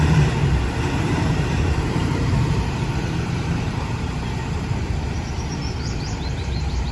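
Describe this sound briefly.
Diesel engines of heavy Tata tipper trucks running as they drive across dirt ground, a steady low rumble.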